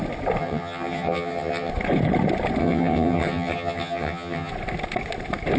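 Muffled underwater water noise heard from a camera held below the surface: low sloshing and rumbling of moving water that swells twice, with a few sharp clicks.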